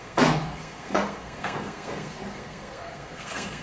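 A few short knocks and thumps on a stainless steel worktable as a lump of fondant is kneaded on it, the two loudest about half a second and a second in.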